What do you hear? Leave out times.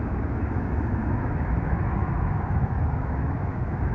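Jet airliner engines.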